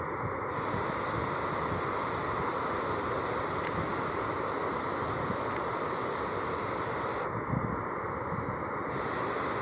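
Steady rushing of river water spilling over a low weir.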